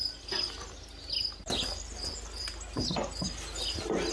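A cricket chirping steadily, an even short high chirp about three times a second. A few light knocks and clicks come in the second half.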